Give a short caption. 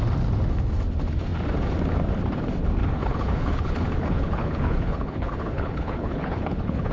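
Wind buffeting the camera's microphone during a fast downhill ski run.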